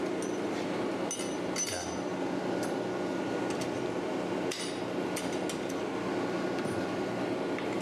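Forged steel knife blanks clinking sharply against each other, the tongs and the forge's firebrick as they are slid into a hot forge to anneal, a dozen or so separate clinks at uneven intervals. Under them runs the forge's steady rushing hum.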